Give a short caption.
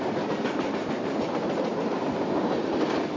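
Cars of a mixed freight train (boxcars, covered hoppers, tank cars) rolling past: a steady rumble of steel wheels on rail, with repeated clicks as the wheels cross rail joints.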